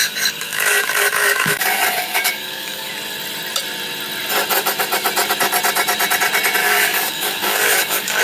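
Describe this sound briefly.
Wood lathe spinning a large log while a hand-held turning tool cuts into it: a steady scraping, rasping cut with rapid chatter as shavings come off.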